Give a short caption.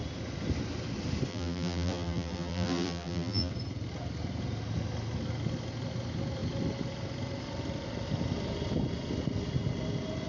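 Motorcycle riding along a road at low speed, with its engine, tyre and wind noise continuous throughout.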